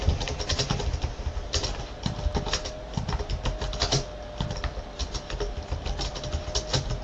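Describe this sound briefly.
Typing on a computer keyboard.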